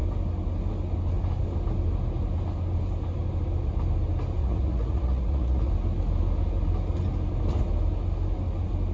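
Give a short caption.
A Scania N250UD double-decker bus under way, heard from on board: its five-cylinder diesel engine runs steadily under road noise.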